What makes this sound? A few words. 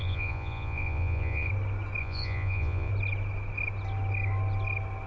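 cricket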